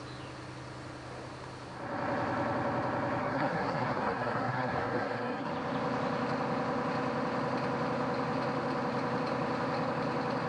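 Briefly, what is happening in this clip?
A vehicle engine running at a steady speed.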